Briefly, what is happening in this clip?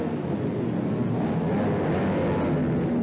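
A pack of small racing motorcycles passing at full throttle, many engines sounding together.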